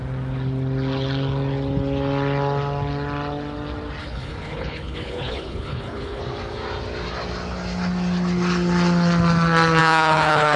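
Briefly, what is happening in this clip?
Red aerobatic biplane's propeller engine running through manoeuvres overhead, its pitch rising and falling as it climbs and dives.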